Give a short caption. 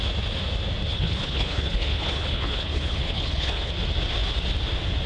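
Norfolk Southern freight train's autorack cars rolling past: a loud, steady rumble of steel wheels on the rails, with a steady high-pitched ring over it.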